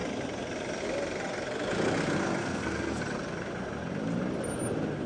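Passenger jeepney's diesel engine running close by in street traffic, over the steady din of a busy street.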